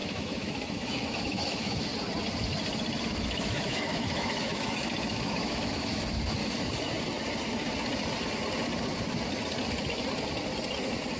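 Boat engine running steadily, with a steady hiss of water and wind underneath.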